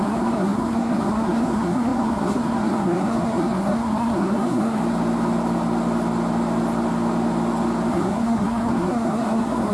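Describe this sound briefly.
A steady low machine hum that does not change, with a few faint light ticks here and there.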